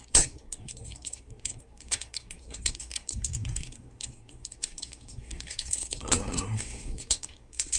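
Rapid small plastic clicks and snaps from a Transformers action figure's joints and panels being worked by hand during transformation, with one sharper, louder snap about half a second in.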